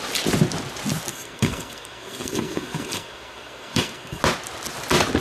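A large cardboard box being set down, with rustling and a few dull thuds, then three sharp slaps of hands on its top in the last two seconds.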